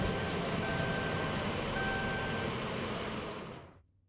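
City street traffic noise: vehicle engines rumbling under a steady roar, with a thin held tone sounding on and off, all fading out near the end.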